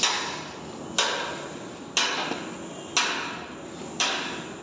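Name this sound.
hammer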